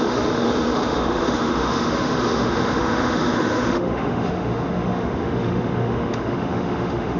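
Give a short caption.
Small fishing boats' engines running steadily under way, with water noise around them; the engine tone changes abruptly several times.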